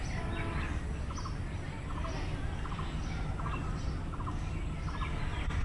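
Birds calling outdoors: a short rattling call of three or four quick notes repeated a little faster than once a second, with fainter high chirps in between.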